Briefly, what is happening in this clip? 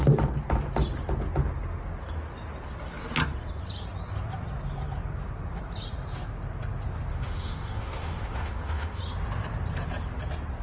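Hands working dough and parchment paper.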